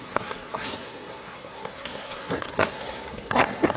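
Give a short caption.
Room tone of a hall during a pause in talk: steady hiss with scattered small knocks and clicks and faint murmured voices.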